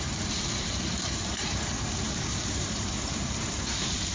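Chicken pieces searing in hot oil in a steel paella pan, a steady sizzle over a low rumble, with two short metallic clicks of tongs against the pan about one and a half seconds in.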